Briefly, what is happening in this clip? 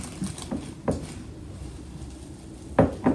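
Light crinkling and small ticks of a plastic packet being handled and its contents shaken into a glass bowl.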